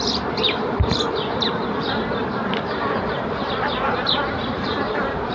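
Honeybee colony buzzing steadily from an open hive, with repeated short high chirps over the hum. A single sharp knock about half a second in.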